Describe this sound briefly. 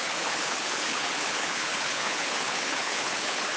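Steady rushing of Yeonsan Falls, water pouring down a rock gorge into a pool.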